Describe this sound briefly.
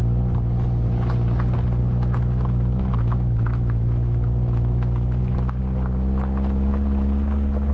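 A motor vehicle's engine running steadily as a low drone.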